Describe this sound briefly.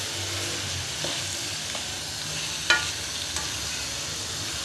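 Minced meat sizzling in a nonstick wok as it is stirred with a slotted spatula: a steady frying hiss with scraping, while the pre-fried mince is mixed into the spiced masala.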